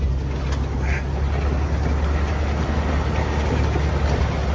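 Jeep Wrangler's engine and drivetrain running at crawling speed up a rough dirt trail, a steady low rumble with road noise.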